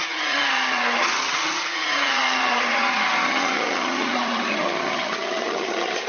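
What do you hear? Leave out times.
Yamaha 540 air-cooled two-stroke snowmobile engine in a homemade go-kart, revved repeatedly so its pitch climbs and falls again and again.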